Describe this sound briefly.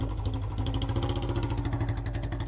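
Motorcycle engine running at low speed with an even, rapid pulse as the bike rolls forward.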